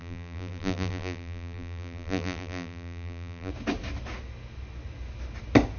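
Kitchen knife slicing through a Granny Smith apple onto a cutting board: four cutting strokes about a second and a half apart, the last, near the end, the loudest.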